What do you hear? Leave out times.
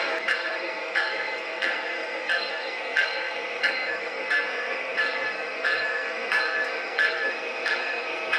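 O-scale model train running along the track, an MTH Premier Norfolk Southern GE AC44C6M diesel with Proto-Sound 3.0 leading.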